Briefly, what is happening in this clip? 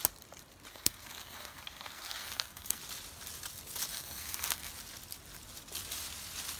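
Dry brush and twigs rustling and snapping.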